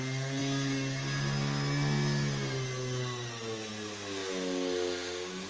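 Handheld electric sander with a square pad running on a marble floor, a steady motor whine. About three and a half seconds in its pitch sags as it is pressed into the stone, and it picks up again near the end.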